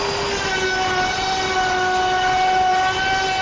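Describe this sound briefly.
Router spindle of a benchtop CNC router running at high speed with a steady whine while its straight bit mills a shallow pocket into a wooden board.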